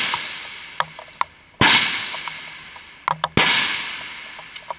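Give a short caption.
Rifle shots on a shooting line: about eight loud cracks at irregular intervals, each trailing off in a rolling echo, with light clicks and knocks between them.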